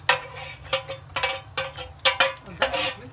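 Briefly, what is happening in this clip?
Metal spatula scraping and clinking against a metal wok as chicken pieces are stirred into thick gravy.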